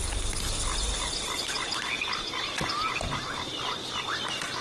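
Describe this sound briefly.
Wild ambience with no voices: a steady high-pitched insect drone under many short, repeated chirping calls from small animals.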